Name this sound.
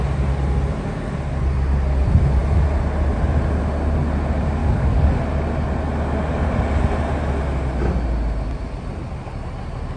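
excavator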